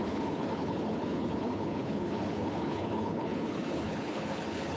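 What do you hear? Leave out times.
Bladerunner 51 boat running underway: a loud, steady rumble of engines and rushing water with a constant high tone through it.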